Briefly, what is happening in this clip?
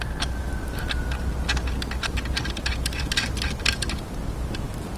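Small wood campfire crackling.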